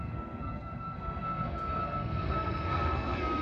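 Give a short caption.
Twin-engine jet airliner climbing out after takeoff and passing overhead.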